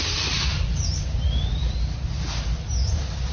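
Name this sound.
bird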